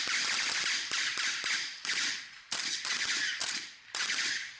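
Rifle gunfire at close range: rapid shots fired in several long bursts with short gaps between them.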